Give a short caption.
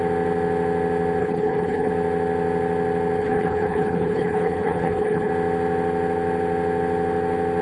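Powered parachute's engine and propeller running at a steady cruise setting, heard from on board the aircraft: an unchanging drone made of several steady tones over a bed of noise.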